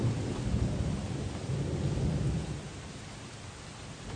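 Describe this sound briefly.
Thunder in a thunderstorm, with rain falling steadily.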